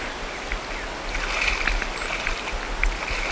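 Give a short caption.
Shallow creek water running and splashing around a wading angler, with wind rumbling on the microphone and small knocks of gear handling.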